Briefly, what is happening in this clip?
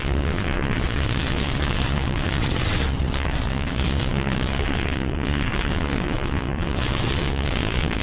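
Mountain bike descending a muddy woodland trail: wind buffeting the bar-mounted camera's microphone, with tyres rolling on wet dirt and the bike rattling over the ground. It starts fairly quiet with a steady hum.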